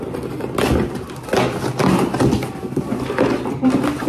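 Small cardboard box being pulled open by hand: a run of irregular scrapes and crackles as the flaps are worked loose and folded back.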